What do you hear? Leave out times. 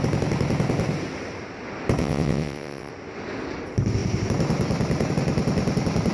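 Sustained full-auto machine-gun fire from the firing line: a dense, continuous rattle of shots that drops off briefly a few times before picking straight back up.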